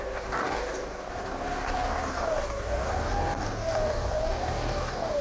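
Propane-fuelled forklift engine running low and steady, with a single high tone wavering slowly up and down about every second and a half over it.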